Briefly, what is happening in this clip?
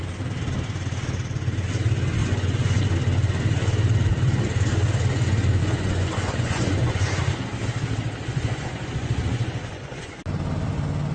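Small wooden fishing boat's engine running steadily under way, a loud low hum, with water rushing and splashing along the hull.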